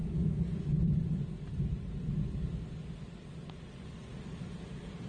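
Heavy rain pouring down with a low rolling rumble of thunder, loudest about half a second in and dying away by the middle.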